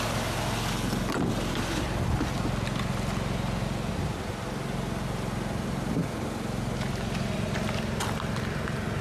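Toyota Vitz's 1KR three-cylinder engine idling with a steady low hum. There is one loud thump about one and a half seconds in and a few light knocks later.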